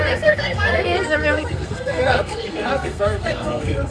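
Speech: several people chatting and talking over one another.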